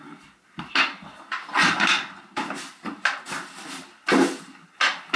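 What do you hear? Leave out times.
Hockey sticks slapping a ball and the concrete floor and clacking against each other during floor hockey.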